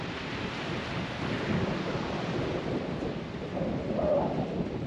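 Wind buffeting the microphone: a low, uneven rumble over the wash of surf, swelling briefly about four seconds in.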